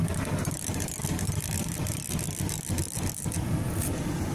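Tying thread being wrapped at the hook eye while fingers hold back stiff elk hair: a quick run of soft scratchy ticks that dies away about three and a half seconds in.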